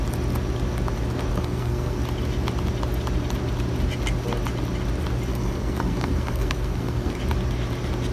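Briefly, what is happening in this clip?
Angora rabbits chewing feed pellets and hay.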